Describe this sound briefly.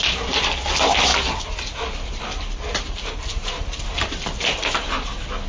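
Two pit bull–cross dogs playing rough and chasing on paving tiles.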